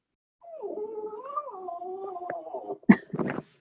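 A pet dog whining in one long, wavering whine, complaining for attention, followed by a couple of short clicks near the end.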